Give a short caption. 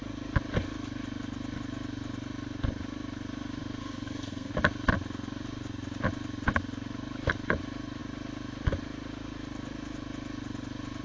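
Trail motorcycle engine running steadily at low speed over a rough dirt lane, with frequent sharp knocks and rattles as the bike jolts over ruts and stones.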